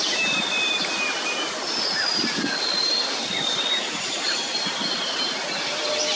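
Outdoor ambience of birds calling in the trees: many short, high, thin whistled notes, some overlapping, over a steady background hiss.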